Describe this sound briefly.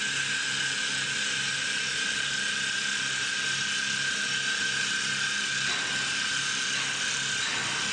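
Double-axis CNC wood lathe turning two wooden spindles at once, its cutters shaving the spinning blanks. A steady machining noise with a high whine running through it.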